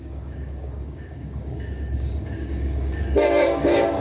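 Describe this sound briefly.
Horn of an approaching KCSM EMD SD70ACe diesel locomotive.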